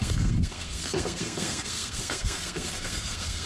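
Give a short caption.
Paper towel rubbing and wiping over the sheet-steel surfaces of a Coleman two-burner propane stove in irregular scrubbing strokes, with a few dull thumps.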